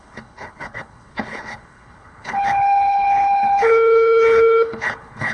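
Short scraping strokes of a putty knife taking excess dried wood filler off a wooden corner joint. There is also a loud, steady squeal for about two seconds around the middle that drops abruptly to a lower pitch halfway through.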